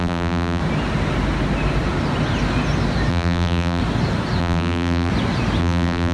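Birds chirping faintly, in short scattered calls from about two seconds in, over a steady low rumble of city ambience.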